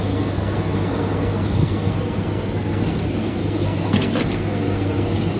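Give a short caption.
A steady, low engine hum runs throughout.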